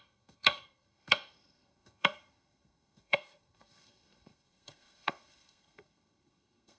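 Kitchen knife slicing through button mushrooms and knocking on a wooden cutting board, a sharp tap every half second to second, getting sparser and fainter in the last few seconds.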